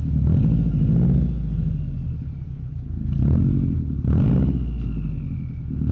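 A 2013 Subaru WRX hatchback's turbocharged 2.5-litre flat-four runs through an Invidia N1 race single-exit exhaust. It is blipped up in short revs about three times between idle.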